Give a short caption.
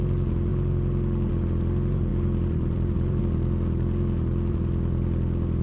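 Suzuki GSX-S1000's inline-four engine idling steadily through a Firetong Willy Made aftermarket exhaust.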